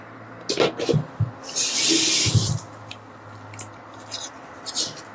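A sharp knock about half a second in, then a spray can hissing for just over a second. Light rubbing and scratching sounds follow near the end.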